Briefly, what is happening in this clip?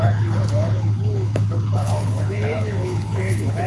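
People talking and laughing around a pair of harnessed ponies, with hooves clopping on gravel.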